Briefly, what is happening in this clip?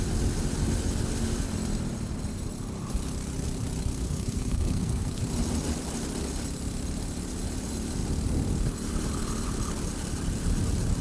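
Briggs & Stratton single-cylinder four-stroke kart engine running at racing revs, its pitch falling into the corners and rising again on the straights, mixed with wind noise.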